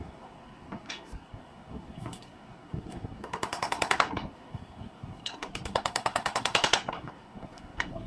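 A woodworking tool clicking rapidly and evenly, about sixteen clicks a second, in two runs, the second longer than the first. Single knocks of wood being handled fall between them.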